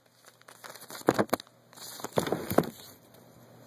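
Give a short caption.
Handling noise: fingers rubbing and knocking on the camera in irregular crackly scrapes and bumps.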